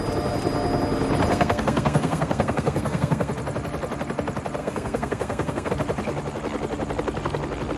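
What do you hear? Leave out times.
Helicopter rotor chopping: a rapid, even beat of blade slaps over engine noise.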